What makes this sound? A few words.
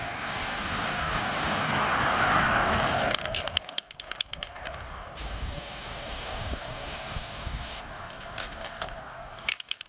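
spray paint can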